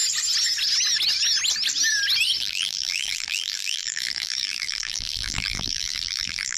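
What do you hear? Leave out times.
Bird-lure recording.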